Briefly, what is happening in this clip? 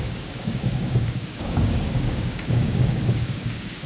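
Thunderstorm.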